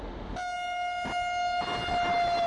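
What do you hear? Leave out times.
BR 232 'Ludmiła' diesel locomotive drawing near with a freight train of tank wagons, getting louder.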